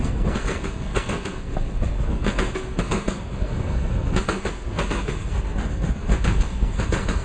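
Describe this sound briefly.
Freight cars rolling past close by: a steady low rumble of steel wheels on rail, broken by frequent sharp, irregular clacks and bangs from the wheels and couplers.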